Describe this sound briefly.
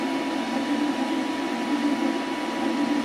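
Elegoo Neptune 4 Plus 3D printer: a steady whir of its fans with a thin steady tone.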